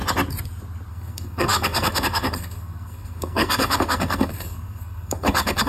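Scratch-off lottery ticket being scraped with a hand-held scratcher, its coating rubbed away. The scraping comes in four short bursts of rapid strokes, about two seconds apart.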